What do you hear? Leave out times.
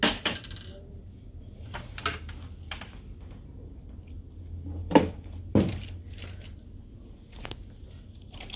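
Irregular clicks, taps and knocks of plastic and metal laser-printer parts being handled and worked loose by hand, with a few sharper knocks now and then.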